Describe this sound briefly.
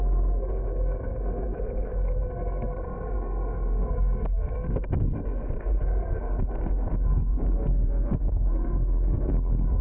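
Riding noise from a camera carried on a moving bicycle: wind rumbling on the microphone under a steady droning hum, with occasional knocks from bumps in the path.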